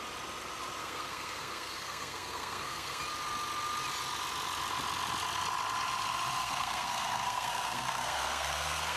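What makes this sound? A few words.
tractor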